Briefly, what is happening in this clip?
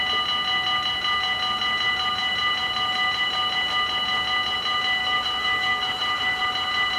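Dutch level-crossing warning bells ringing steadily in a fast, even rhythm while the crossing is closed.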